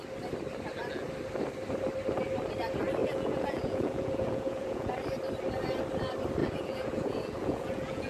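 A river ferry's engine running steadily: one constant hum over an even low rumble, with wind on the microphone.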